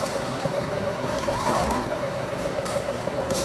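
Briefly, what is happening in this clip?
Felt-tip marker drawing on paper: a series of short, faint scratchy strokes, over a steady faint hum.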